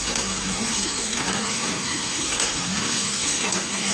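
Pillow-bag flow-wrap packing machine running: a steady mechanical noise with a sharp click about once a second, at an even beat.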